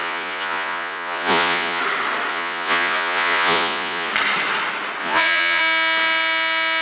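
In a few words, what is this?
arena horn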